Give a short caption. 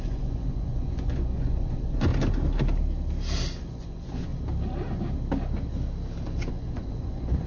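A 4x4's engine and drivetrain rumbling low and steady, heard from inside the cabin as it crawls along a rough dirt trail, with scattered short knocks and rattles as it rolls over bumps.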